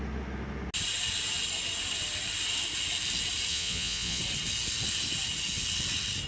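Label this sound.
angle grinder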